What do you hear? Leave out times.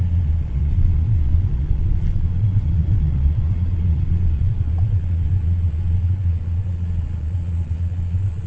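Steady low rumble of a truck on the move, engine and road noise with no distinct pitch.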